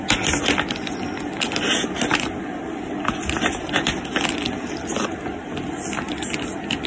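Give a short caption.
Handling noise from a handbag being gripped and turned by its silk-scarf-wrapped handle: soft fabric rustles and scattered light clicks of the bag's hardware.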